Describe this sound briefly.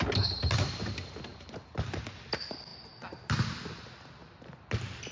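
Sneakers squeaking and feet thudding on a gym's sport-court floor as a volleyball player shuffles and plants through defensive footwork: a few sharp landings, three short high squeaks, and soft scuffing between them.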